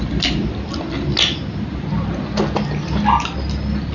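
A person chewing pizza close to the microphone, with irregular wet mouth smacks and clicks, the loudest about one and a half seconds in.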